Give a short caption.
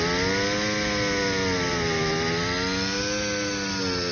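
Portable in-situ crankpin grinding machine running on the Yanmar S185L-ST's crankshaft, grinding a crankpin damaged by a failed bearing.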